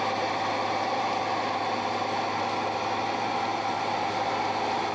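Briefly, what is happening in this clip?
John Deere 6910 tractor's six-cylinder diesel engine working steadily under load, pulling a power harrow and combination drill. It gets a little louder as the tractor comes closer.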